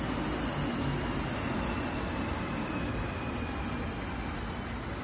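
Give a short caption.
Rubber-tyred Montréal metro train (MPM-10 Azur) pulling into the station and braking to a stop. Its running noise and a low motor whine fall away as it slows.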